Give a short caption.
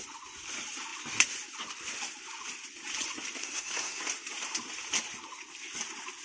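Several piglets feeding on fresh corn plants: irregular wet crunching and chewing, with the leaves and stalks rustling as they root through them.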